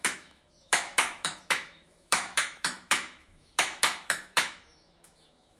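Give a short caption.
Tap shoes striking a tap board in the single essence step (step, flap, step), heard as sharp clicks in quick groups of four. There are eight such groups, with a short pause after the fourth.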